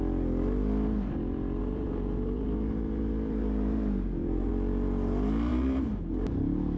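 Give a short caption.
Side-by-side UTV engine running under way, heard from inside the cab, its pitch rising and falling repeatedly as the throttle is worked, with several brief drops.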